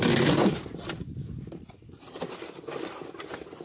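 A folding knife's blade cutting through corrugated cardboard: a loud scraping slice in the first second, then quieter, shorter scraping and tearing strokes as the cut goes on. The blade's edge, by the reviewer's account, was not very sharp out of the box and does not hold up well.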